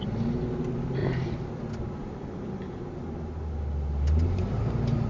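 Vehicle engine and road noise heard from inside the cabin as it pulls away from a stop, the engine growing louder about three and a half seconds in.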